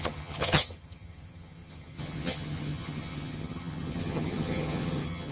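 Handling clicks and clatter with one sharp click, then, from about two seconds in, the steady electric hum of a washing machine's 0A22 drain motor (220–240 V) switched on for a test as it pulls the drain-valve linkage.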